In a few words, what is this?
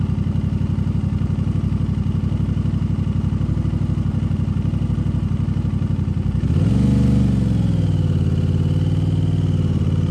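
motorcycle exhaust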